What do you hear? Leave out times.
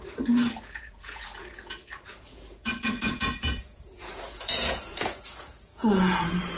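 A whisk scraping and clinking against a saucepan while the lemon filling is whisked.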